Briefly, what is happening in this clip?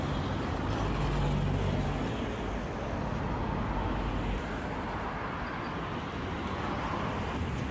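Street traffic.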